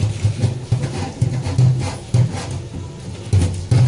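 Soapy sponge scrubbing the inside of a carbon-steel wok to wash off its factory grease, heard as irregular rubbing swishes and short knocks of the pan.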